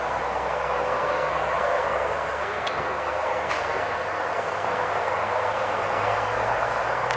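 Double-decker buses' diesel engines running as they drive up the road, heard from a distance as a steady drone, with a few faint clicks.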